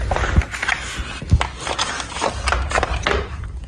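Handling noise: faint, irregular clicks and rustling as the phone and the toy are moved about in the hand.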